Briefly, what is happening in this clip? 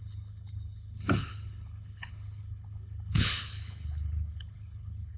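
A macaque eating soft yellow fruit.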